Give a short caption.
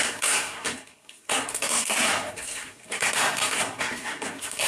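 Scissors cutting and sawing through the packing tape and plastic wrapping of a cardboard parcel, with rustling and crinkling.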